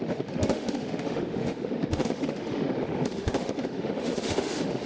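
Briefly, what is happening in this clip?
New Year's Eve fireworks and firecrackers going off all over town: a continuous rumble of distant bangs and crackling, with many sharper reports.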